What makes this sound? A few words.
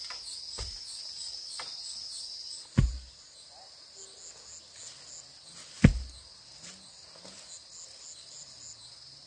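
insect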